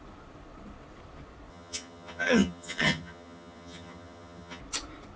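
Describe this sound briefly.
A person's short cry falling steeply in pitch.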